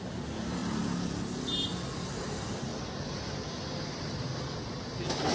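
Road traffic noise at night, a steady rumble of vehicle engines and tyres. A brief high tone sounds about two seconds in, and a short louder rush of noise comes near the end.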